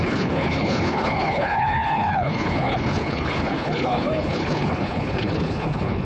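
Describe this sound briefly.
Wind rushing over the microphone of an open Test Track ride vehicle on its high-speed outdoor run.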